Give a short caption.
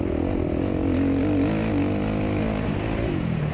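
Suzuki RM-Z250 four-stroke single-cylinder dirt bike engine under racing load, its pitch rising and falling again and again as the throttle is opened and closed.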